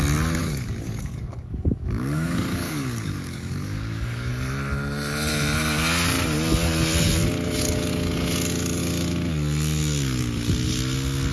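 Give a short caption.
Kawasaki 140 dirt bike's single-cylinder four-stroke engine revving up and down over and over as it is ridden fast through a series of rollers, with the throttle opening and closing over each bump. The revs drop off briefly a few times.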